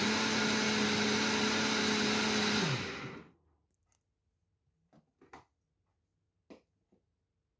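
Countertop blender running steadily at speed, blending a liquid potato and oat mixture. About three seconds in it is switched off and the motor winds down, dropping in pitch. A few faint knocks follow.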